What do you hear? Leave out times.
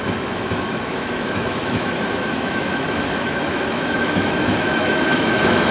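ČD class 471 CityElefant double-deck electric multiple units on a slow shunting move, running past with wheels rumbling on the rails and a few steady whining tones. The sound grows gradually louder as the units come closer.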